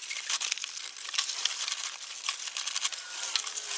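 Foil-faced bubble-wrap insulation (radiant barrier) crinkling and crackling in irregular bursts as it is handled and wrapped around coolant hoses.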